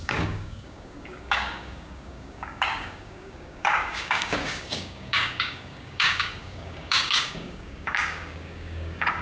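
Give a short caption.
Powdered palms rubbed briskly together in quick, even strokes.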